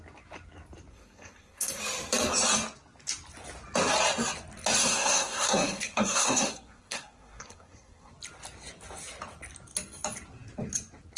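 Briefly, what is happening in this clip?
Close-up eating sounds: chewing and mouth noises over momo dumplings, with a spoon and fork clicking against a metal plate and a small steel sauce bowl.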